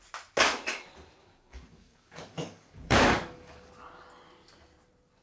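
A door slammed hard about three seconds in, after a few lighter knocks and steps as someone leaves the room.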